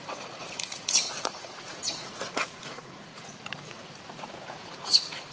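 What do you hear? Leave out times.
Baby macaque giving short, high squeaks at irregular intervals, in protest while it is held by the arm.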